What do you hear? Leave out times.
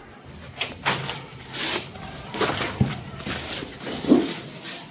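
Footsteps over a floor strewn with broken boards and debris.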